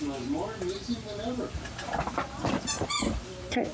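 Caged pet birds chirping faintly, with a short run of high chirps shortly before the end, after a few soft clicks.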